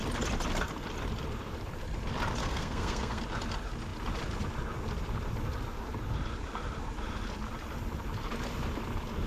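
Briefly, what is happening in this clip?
A Norco Fluid FS3 full-suspension mountain bike ridden fast downhill on a dirt trail: tyres running over loose ground and the bike rattling, with frequent knocks. Heavy wind noise buffets the microphone throughout.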